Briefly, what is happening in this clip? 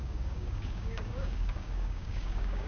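Wind buffeting the microphone, a steady low rumble, with faint voices talking in the background.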